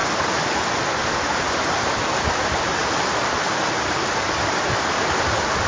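Shallow, clear mountain stream babbling steadily over rocks and through a small riffle. A brief low thump comes about two and a half seconds in.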